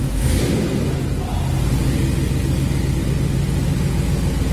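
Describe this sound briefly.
Freshly swapped 5.7-litre HEMI V8 in a 2nd-gen Dodge Ram 1500 running steadily at low speed just after starting, on Holley Terminator X fuel injection.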